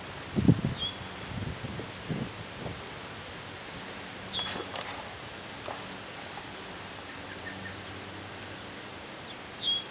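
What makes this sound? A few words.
insect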